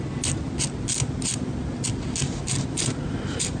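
Copper pennies from an opened roll clicking against one another as a fingertip works down the row, tipping them over one by one on a coin mat: about a dozen light, irregular clicks.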